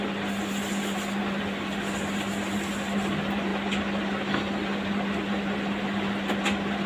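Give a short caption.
Steady room hum: a constant motor-like drone at one pitch with an even hiss, and a few faint ticks.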